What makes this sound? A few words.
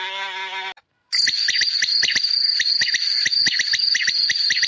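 insect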